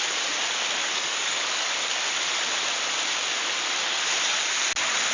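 A small waterfall cascading down a stepped face of rock, a steady rush of falling and splashing water.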